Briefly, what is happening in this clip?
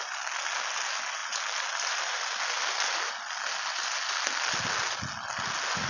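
Torrential rain pouring down in a steady, dense hiss, with a few sharp ticks of single drops.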